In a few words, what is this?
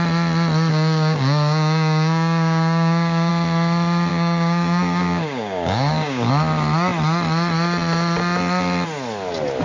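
chainsaw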